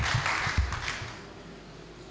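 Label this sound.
applause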